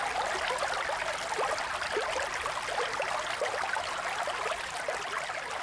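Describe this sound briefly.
Running water, like a brook trickling and splashing, as a steady hiss that fades out gradually until almost nothing is left.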